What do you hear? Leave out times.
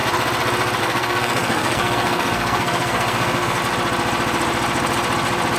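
Small gasoline engine of a portable band sawmill running steadily.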